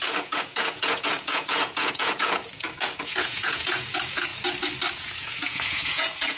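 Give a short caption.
Steel ladle scraping and clattering rapidly against a steel plate as chopped onion, tomato and green chilli are pushed into a kadai of hot oil.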